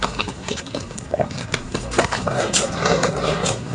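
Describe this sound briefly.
Close-up eating sounds of people chewing and smacking on food eaten by hand, a steady run of short wet clicks and crunches.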